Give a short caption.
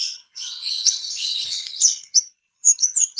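Orange-headed thrush (kemade) singing.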